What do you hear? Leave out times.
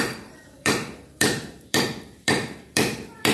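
Small hammer striking a disc of ice on a hard stone tile floor, cracking it into chunks.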